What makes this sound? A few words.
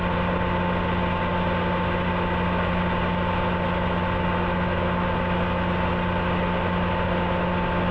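rail grinder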